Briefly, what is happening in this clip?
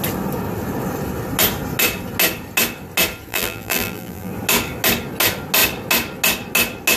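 Hand hammer striking red-hot 80CrV2 steel on a steel anvil, drawing out a knife blade.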